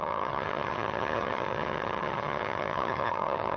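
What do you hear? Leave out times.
A vehicle driving, with steady engine rumble and road noise.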